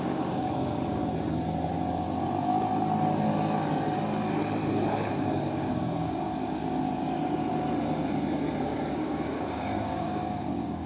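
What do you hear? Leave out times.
Engines of several small jet skis running on the water, their pitch rising and falling as the riders throttle up and turn.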